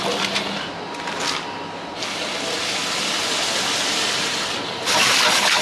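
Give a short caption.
Liquid pouring and splashing into a large stainless-steel stockpot in stretches that start and stop, with granulated sugar poured in and a whisk stirring.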